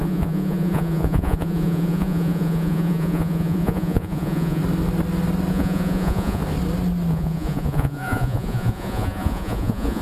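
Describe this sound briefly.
Race car engine heard from inside the cockpit, running under load through the gears.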